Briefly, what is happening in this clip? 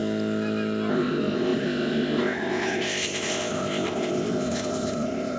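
Portable fire pump's engine running steadily at high revs.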